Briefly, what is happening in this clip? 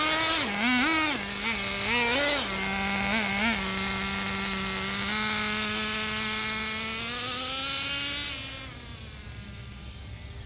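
Traxxas Jato 3.3's TRX 3.3 two-stroke nitro engine revving up and down.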